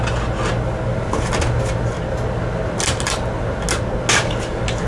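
A few sharp clicks and light taps of small handling noise, the clearest about three and four seconds in, over a low steady hum.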